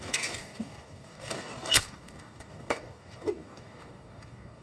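A bicycle being handled as it is taken by the handlebars: a sharp metal clack about two seconds in, then a lighter knock about a second later.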